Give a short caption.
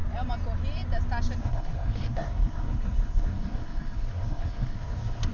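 Steady low rumble of road and engine noise inside a moving car's cabin at highway speed.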